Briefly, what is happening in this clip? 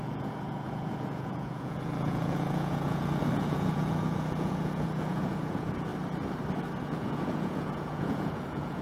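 2013 Triumph America cruiser's 865cc parallel-twin engine running at steady freeway speed, with wind and road noise at a helmet microphone.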